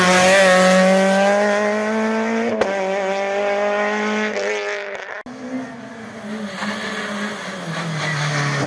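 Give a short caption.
Rally car engines revving hard as the cars brake and accelerate past, the engine note climbing and dropping with the gear changes. Several passes follow one another, with abrupt breaks between them.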